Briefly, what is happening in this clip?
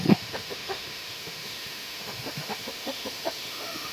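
A flock of chickens clucking.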